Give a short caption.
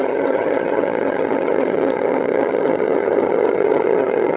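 Sound-fitted Dapol Class 73 model locomotive: its DCC sound decoder plays a Legomanbiffo Class 73 locomotive sound through a small EM1 speaker. The sound runs steadily and grows louder as the model approaches.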